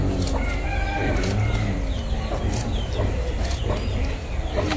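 Domestic chickens clucking and calling in a string of short calls, with the sound cutting out for an instant near the end.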